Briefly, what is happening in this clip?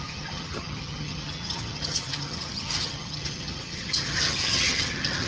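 Water poured from a plastic jug over a cat being bathed, splashing on and off, over a steady low hum.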